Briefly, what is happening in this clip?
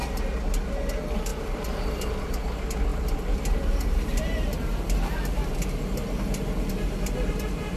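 Steady low rumble of a vehicle's engine and road noise while driving slowly along a road, with voices calling out in drawn-out tones a few times.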